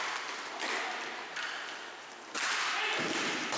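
Ball hockey play: about five sharp cracks of sticks, ball and rink boards, each echoing in a large hall, the loudest about two and a half seconds in.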